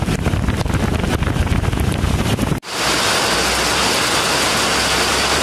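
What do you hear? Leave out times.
A car driving along a flooded road in a heavy downpour: low engine and tyre rumble mixed with water spray and rain.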